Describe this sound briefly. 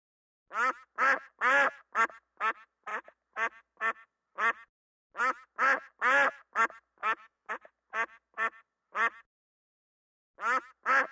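Duck quacking in quick runs of about ten quacks each.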